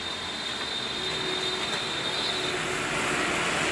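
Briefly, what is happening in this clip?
Street noise: passing traffic and men's voices.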